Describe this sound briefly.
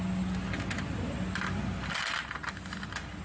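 Marbles rolling and clattering down a marble run: scattered clicks, with several longer bursts of rapid rattling.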